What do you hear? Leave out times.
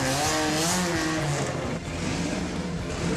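1957 Maserati 150 GT Spider's four-cylinder engine driven hard.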